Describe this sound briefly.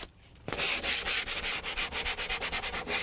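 A sheet of sandpaper rubbed by hand over half-inch plywood in quick back-and-forth strokes.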